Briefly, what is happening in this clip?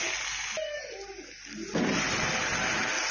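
Chopped onions sizzling in oil in an iron kadai while a metal spatula scrapes and clicks against the pan.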